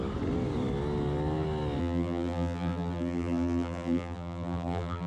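Off-road dirt bike engine under race load, its pitch rising and falling as the throttle is worked on and off, with a brief drop in loudness about four seconds in.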